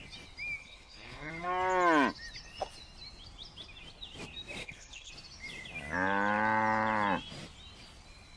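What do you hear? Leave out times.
Cows mooing.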